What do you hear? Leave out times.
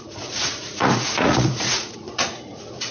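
Steel drywall taping knife scraping joint compound on a metal mud pan and spreading it over the wall.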